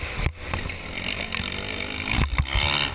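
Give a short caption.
Dirt bike engine revving up and falling away again and again as it is ridden hard around the track, heard through a helmet camera whose mount has worked loose, so the engine is buried in heavy low rumble and constant knocking and crackling.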